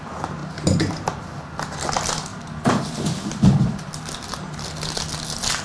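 Black Diamond hockey card box slit open with a box cutter, then the foil wrapper of its card pack crinkling and tearing as it is pulled open by hand, with irregular rustles and small clicks.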